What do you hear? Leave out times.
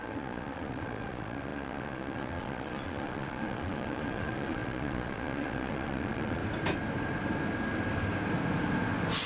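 MÁV class V63 'Gigant' electric locomotive pulling its train out of the station.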